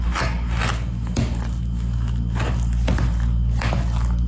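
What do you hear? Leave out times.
A spoon stirring a thick banana cake mix of flour, sugar and egg in a plastic tub, with irregular scrapes and clicks against the container, over a steady low hum.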